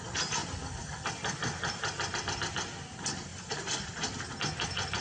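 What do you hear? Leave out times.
Excavator diesel engines running under load while a hydraulic rock breaker hammers rapidly at the rock.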